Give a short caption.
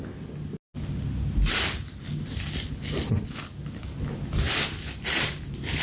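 Plastic bag crinkling and rustling in bouts as a cat moves about in and around it.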